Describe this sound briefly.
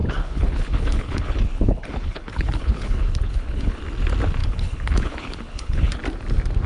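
Mountain bike descending a dirt singletrack at speed, heard from a chest-mounted camera: a steady rumble of tyres on the trail and wind on the microphone, with frequent knocks and rattles as the bike goes over bumps.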